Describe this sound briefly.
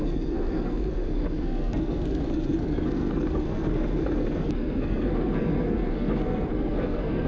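Wind rushing over the microphone of a handlebar-mounted camera on a moving road bike: a steady, even low rumble.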